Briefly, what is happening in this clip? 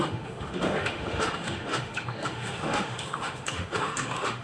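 A person chewing raw tomato, with wet smacking and squishing mouth sounds coming at an irregular pace.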